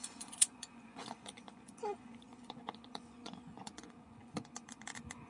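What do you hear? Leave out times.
Scattered light clicks and taps of a screwdriver working the screws out of a pool cleaner's plastic swivel-unit housing and of the plastic parts being handled.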